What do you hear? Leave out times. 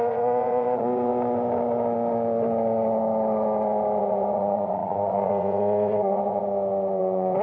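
A 600cc inline-four sport bike engine running at high revs while the bike slows steadily, its pitch gradually falling.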